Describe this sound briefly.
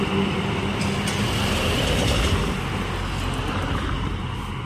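Loaded lorry's diesel engine and tyres passing close by.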